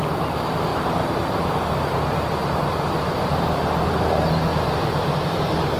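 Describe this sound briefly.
Jet engines of an ANA Boeing 787-8, Rolls-Royce Trent 1000 turbofans, running at takeoff power as the airliner rolls down the runway: a steady, loud jet noise that stays at much the same level throughout.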